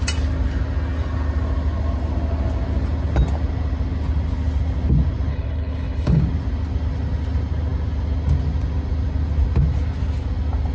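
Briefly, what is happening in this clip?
Rotary grinder with a small carbide burr cutting the aluminium crankcase of a Honda Dio 50 around the transfer ports, with a high, slightly wavering whine.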